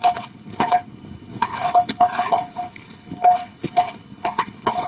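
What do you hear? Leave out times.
A utensil knocking and scraping against a pot.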